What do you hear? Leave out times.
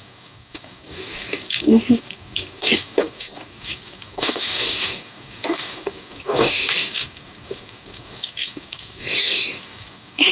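Plastic packaging being bitten and pulled at with the teeth and picked at by hand: irregular crinkling, clicks and snaps.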